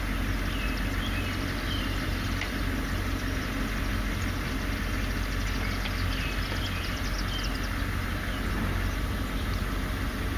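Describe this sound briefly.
House finch chicks giving faint, high, thin begging cheeps in short clusters several times while being fed, over a steady low background rumble.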